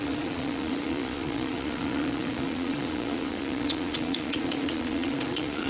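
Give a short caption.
Steady machine hum, like a small fan or motor running.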